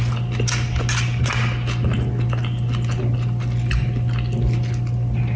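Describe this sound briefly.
Close-up chewing of a mouthful of rice bowl, with many small crunches and clicks.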